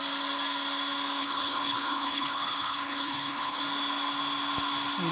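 Hot-air rework station blowing steadily with a constant whine, heating the EEPROM chip on a set-top box circuit board to desolder it.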